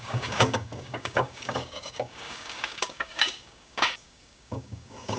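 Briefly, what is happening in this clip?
Hands fitting a metal ball-bearing drawer slide and a bar clamp against a plywood cabinet side: irregular clicks, knocks and scrapes of metal and wood, over a low hum.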